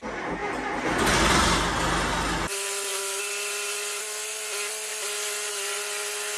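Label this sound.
dozer engine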